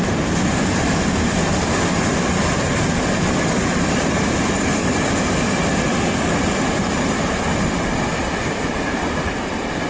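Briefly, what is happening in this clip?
Freight train of tank wagons rolling past.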